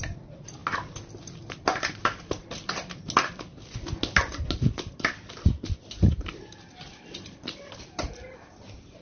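Soft, buttery bread dough being squeezed and kneaded by hand in a stainless-steel bowl, with irregular wet squelches and clicks and soft thumps, several a second. The dough sounds are sparser for a few seconds near the end.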